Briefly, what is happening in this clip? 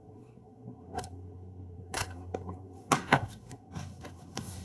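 Small metal putty tin being handled and its lid pressed shut: a series of sharp metallic clicks and knocks.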